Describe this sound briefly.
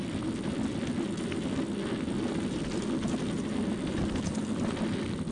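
Steady loud rumble of wind and road noise picked up by a camera on a moving e-bike, with a few faint sharp clicks.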